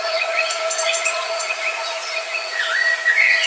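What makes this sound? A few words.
music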